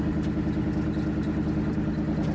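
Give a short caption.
Ford 4.6 modular V8 having just started.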